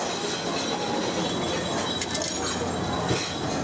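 Busy buffet restaurant din: a steady dense hum of noise with occasional sharp clinks of dishes and utensils.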